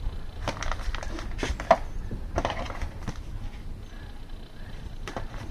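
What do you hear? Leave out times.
Large game cards and their clear plastic wrapping being handled: crinkling and rustling in several short bursts.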